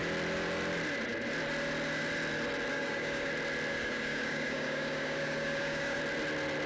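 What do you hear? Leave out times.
Kawasaki Z800's inline-four engine running under way, recorded from a camera mounted on the bike, its note dipping and climbing again several times with the throttle, over a constant rush of wind on the microphone.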